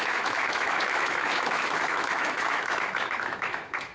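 An audience applauding, dense clapping that fades away near the end.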